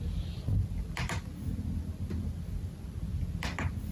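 Two quick double clicks from the push buttons of an EPH RDTP programmable thermostat being pressed, one about a second in and the other near the end.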